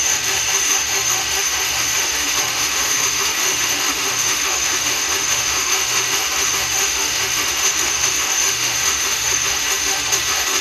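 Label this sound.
metal lathe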